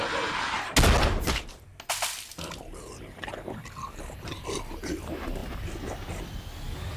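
A loud gunshot about half a second in, followed by a second, weaker blast about a second later. Then come scattered small clicks and crackles.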